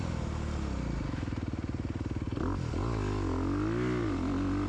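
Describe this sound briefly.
Dirt bike engine being ridden hard, its pitch rising and dropping again and again as the throttle is opened and closed.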